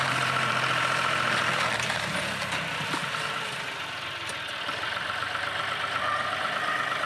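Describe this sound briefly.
A John Deere loader tractor's diesel engine idles.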